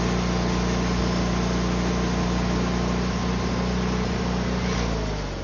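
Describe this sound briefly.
Wood-Mizer LT40HD portable sawmill's engine running steadily at high speed.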